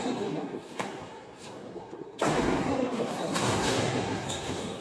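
Badminton rackets striking a shuttlecock in a rally, about four sharp hits a second or so apart, each ringing out in the hall's echo.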